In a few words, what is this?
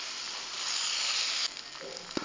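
frying batter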